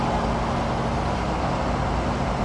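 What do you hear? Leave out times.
Boeing 787-9's Rolls-Royce Trent 1000 turbofan engines running at low taxi power as the airliner taxis. It is a steady low hum with a few held tones, growing slowly louder.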